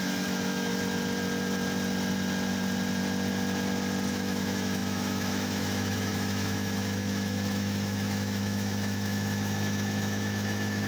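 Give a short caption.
Motorcycle engine running at a steady cruising note.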